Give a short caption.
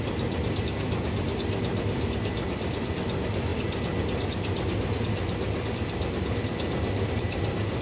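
Akasaka marine diesel main engine running steadily: a loud, deep, even drone with a fast, regular ticking over it.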